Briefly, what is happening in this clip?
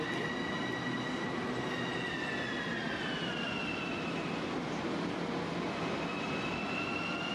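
Long Island Rail Road electric multiple-unit train moving through an underground station: a high motor whine glides up and down in pitch several times.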